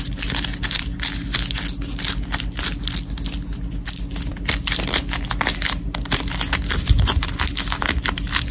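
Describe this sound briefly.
Handmade fidget toy being squeezed and handled.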